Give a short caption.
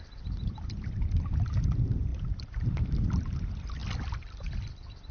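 Muffled underwater ambience.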